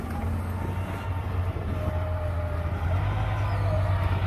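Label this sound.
motor grader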